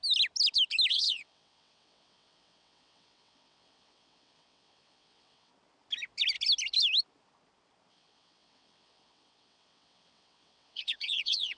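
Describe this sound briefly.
Black-throated saltator (bico-de-pimenta) singing.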